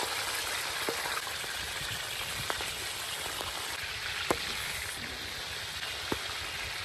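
Fish steaks sizzling in hot mustard oil on a large flat tawa as they are laid in to fry: a steady hiss with a few sharp pops and spits.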